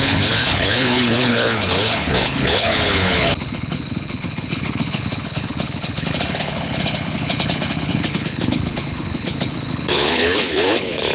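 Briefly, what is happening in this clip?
Enduro dirt bike engine revving up and down in repeated swells, with some clatter, as the bike works along a slippery trail.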